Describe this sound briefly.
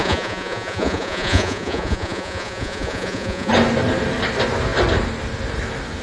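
Hidromek 140 crawler excavator's diesel engine running steadily, with several separate clanks and knocks as its bucket works a pile of broken concrete and paving stones.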